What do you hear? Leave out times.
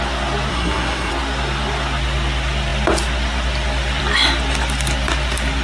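Close-miked eating sounds: scattered short clicks and smacks over a steady low hum.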